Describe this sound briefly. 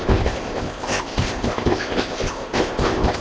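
Unbroken flurry of gloved punches striking a TKO heavy bag, the rapid impacts running together into a continuous clatter.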